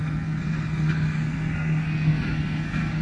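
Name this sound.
machine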